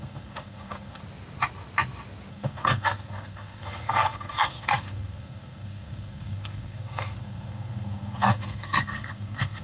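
Paintbrush dabbing and scrubbing on hard plastic model parts: scattered light ticks and taps, the sharpest about three seconds in, with a cluster around four to five seconds and another near eight and a half seconds.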